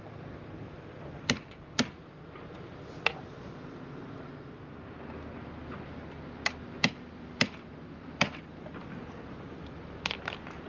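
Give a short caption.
Sharp, irregularly spaced taps and knocks, about a dozen, of a hand tool digging out the teak plugs that cover the screw heads in an old teak hatch trim.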